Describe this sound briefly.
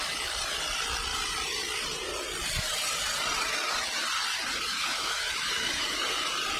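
Cordless Stihl hedge trimmer running steadily, its reciprocating blades cutting through the top of a conifer hedge.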